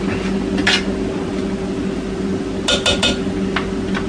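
Kitchenware clinking as seasonings are handled and added to a slow cooker: a light click about a second in, then three quick sharp clinks about three seconds in, over a steady low hum.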